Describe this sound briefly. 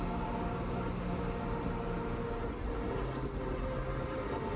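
Tractor engine running steadily, heard from inside the cab as a loud, constant drone.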